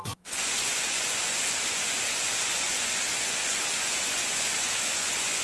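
Steady rain falling on puddled ground, grass and wet floor tiles. It begins abruptly about half a second in.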